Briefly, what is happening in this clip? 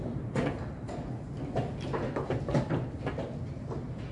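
Wooden chess pieces knocked down onto a wooden board and a chess clock pressed in quick blitz play: a string of sharp, irregular clacks, about a dozen, over a low room hum.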